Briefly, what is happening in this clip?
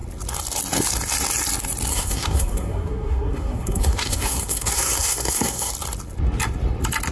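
A car tyre crushing pine cones and Christmas ornaments: dense crunching and crackling.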